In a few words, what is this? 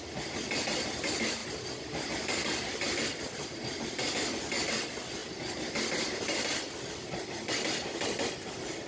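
freight train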